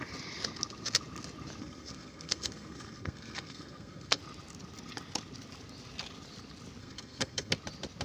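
Wood fire in a chulha crackling, with sharp pops at irregular times and a quick run of pops near the end.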